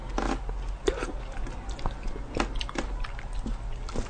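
Close-up mouth sounds of a person eating soft, fibrous jackfruit flesh: wet smacks and small clicks of chewing at irregular intervals, over a steady low hum.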